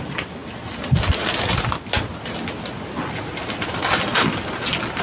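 Plastic spaghetti packet being crinkled and handled as it is opened, with irregular crackles and sharp ticks.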